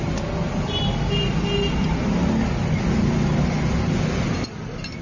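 Motor vehicle engine running steadily close by with road-traffic noise, a low rumble that drops away sharply near the end.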